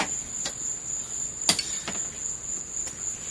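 Axe blows striking a Ford Thunderbird's sheet-metal body: four sharp hits, the loudest about one and a half seconds in.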